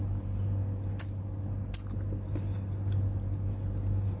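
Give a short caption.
Eating by hand: wet squishing, chewing and small clicks as fingers pull meat off saucy chicken wings and work the rice on a plate. Scattered short sharp clicks come over a steady low hum.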